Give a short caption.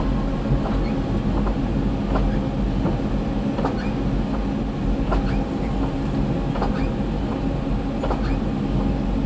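Rapid transit train running slowly.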